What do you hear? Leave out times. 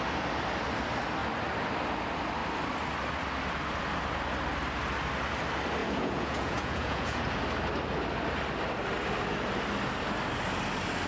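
Steady road traffic of lorries, vans and cars passing: diesel lorry engines and tyre noise.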